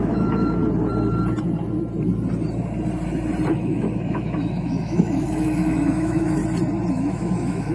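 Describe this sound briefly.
John Deere compact excavator's diesel engine running steadily as it digs and shifts dirt.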